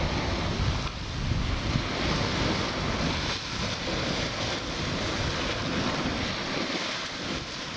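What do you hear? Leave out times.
Sea surf washing on the shore, mixed with wind buffeting the microphone in a shifting low rumble.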